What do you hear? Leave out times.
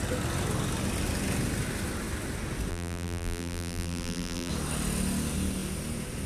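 Roadside street traffic rumbling.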